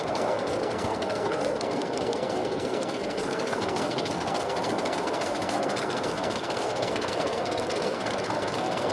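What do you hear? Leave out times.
Steady rumble of steel wheels running on rails as a 7.5-inch-gauge live steam riding train moves along the track.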